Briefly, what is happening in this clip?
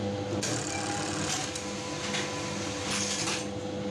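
Simaru 373 button sewing machine sewing on buttons.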